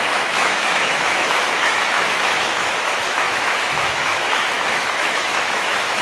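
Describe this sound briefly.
Audience applauding, breaking out suddenly and holding at a steady level.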